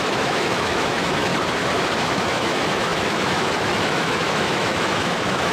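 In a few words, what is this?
creek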